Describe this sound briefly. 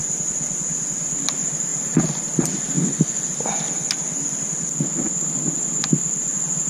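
Steady, high-pitched trilling of an insect chorus. A few short knocks and clicks come and go against it.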